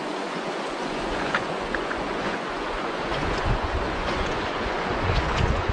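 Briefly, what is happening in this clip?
Shallow river rippling over a stony bed, a steady rush of water.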